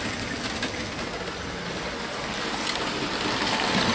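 Hornby model train running along its track: a steady rolling rumble that grows louder toward the end.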